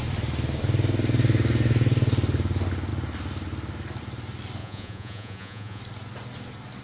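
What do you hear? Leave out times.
A motor vehicle passing by.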